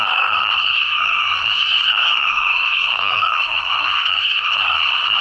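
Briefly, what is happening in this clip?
Spadefoot toads calling in a dense chorus.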